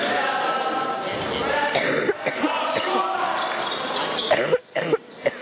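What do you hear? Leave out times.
Spectators' voices in a gym's echo during a basketball game, with a basketball bouncing on the hardwood floor.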